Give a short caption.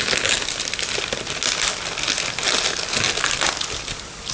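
Clear plastic bag and thin foam packing wrap crinkling and rustling in irregular bursts as hands pull them off.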